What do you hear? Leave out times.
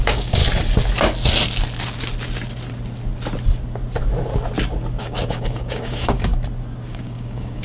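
Trading card packs being torn open, with foil wrappers tearing and crinkling and scattered clicks and taps of handling. A low steady hum runs underneath.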